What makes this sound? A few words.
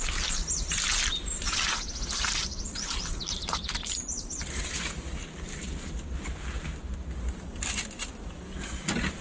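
mud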